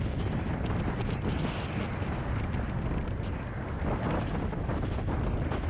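Loud wind buffeting on a GoPro action camera's microphone during a road bike ride, a steady rumbling rush with no clear tone.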